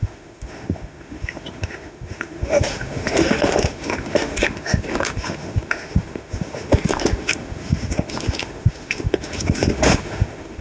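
Gravel bike tyres crunching over loose rocks and dirt on a rough climb, with irregular clicks and knocks as the bike jolts. The loudest jolts come about three and a half seconds in and near the end.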